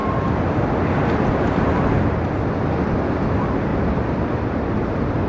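Steady, even rushing ambient noise, strongest in the low range, with no distinct events.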